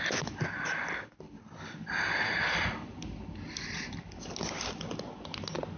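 Handling noise: scattered sharp clicks with two short bursts of rustling, about half a second in and again about two seconds in.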